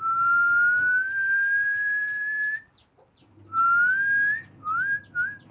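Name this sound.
whistle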